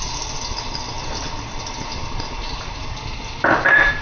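Hot oil in a wok sizzling faintly as salt and pepper are sprinkled in, with a short ringing clink about three and a half seconds in.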